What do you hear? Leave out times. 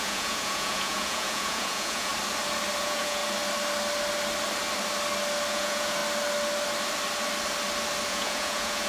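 RIDGID HDC0900 9-gallon wet/dry shop vacuum switched on.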